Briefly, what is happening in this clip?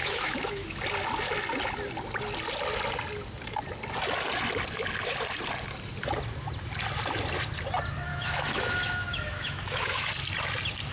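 A person wading through shallow water, with runs of splashing and sloshing steps and water trickling between them.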